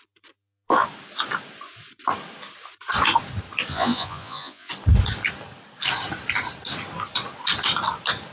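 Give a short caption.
Close-miked crunching, chewing and lip-smacking of crunchy fried food in irregular bursts, with short silent gaps between them.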